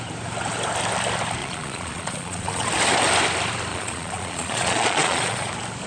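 Small sea waves washing in over a pebble-and-rock shore, swelling twice, about three and five seconds in.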